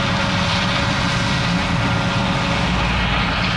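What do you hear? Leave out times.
John Deere 9550 combine running steadily while harvesting corn, with the tractor pulling the grain cart alongside: a continuous diesel engine and machinery drone with a faint steady whine.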